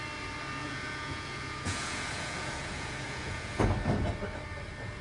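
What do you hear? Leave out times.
Inside a Ganz-Mávag M1 metro car.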